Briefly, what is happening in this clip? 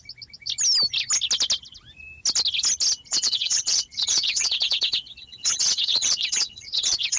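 Yellow-fronted canary (Mozambique canary) singing.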